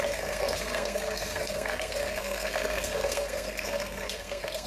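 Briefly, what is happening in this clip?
Kitchen tap running into a metal colander of parsley in a stainless-steel sink, a steady splashing flow with small splashes as hands sort the wet stems.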